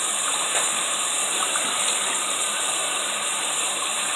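Bathroom sink tap running steadily, water gushing into the basin while a face scrub is rinsed off.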